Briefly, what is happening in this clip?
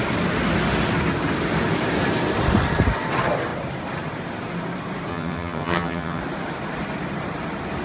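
Airport people-mover tram pulling into the platform.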